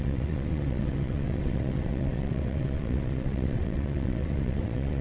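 Steady cabin noise of a Boeing 787-8 airliner descending to land, heard inside the cabin at a window seat: a low rumble of airflow and GEnx-1B engine drone, with a faint steady hum above it.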